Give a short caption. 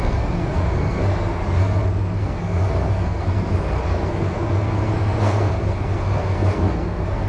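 Toronto Rocket subway train running, heard from inside the car: a steady rumble of wheels on rail with a low motor hum.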